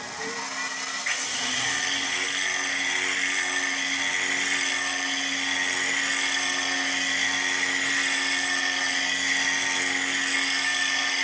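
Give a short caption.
CNC mill spindle running with an end mill cutting circular passes into a clear plastic plate: a steady whine with cutting noise.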